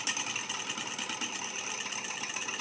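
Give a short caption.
Metal spoon whisking instant coffee, sugar and water by hand in a small ceramic bowl: a fast, continuous clinking and scraping against the bowl as the dalgona mixture is beaten toward a foam.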